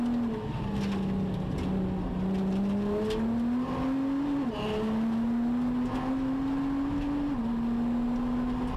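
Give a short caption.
Nissan GT-R R35's twin-turbocharged V6 at racing speed, heard from inside the cabin.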